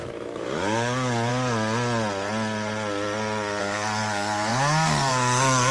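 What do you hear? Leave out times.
Chainsaw engine running at speed, its pitch wavering.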